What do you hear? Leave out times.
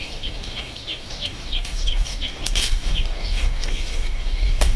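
Leaves rustling and twigs snapping as someone pushes through dense brush.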